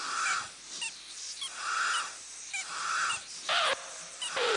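Soft, breathy whooshing puffs from the Pinky Ponk airship as it floats, repeating about every second and a half, with a few sharper whooshes, one about three and a half seconds in, and faint bird chirps.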